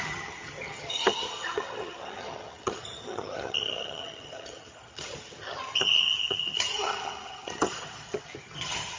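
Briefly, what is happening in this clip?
A badminton footwork and feeding drill in a large hall.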